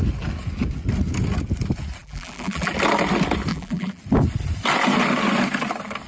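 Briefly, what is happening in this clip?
Bagged ice being emptied into a plastic cooler.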